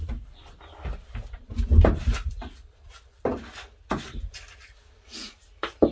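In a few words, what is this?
handling objects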